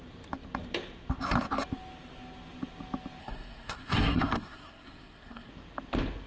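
Clicks, knocks and rustling of someone moving about a pickup truck's cab and climbing out, then a single sharp thump about five and a half seconds in: the truck's door being shut.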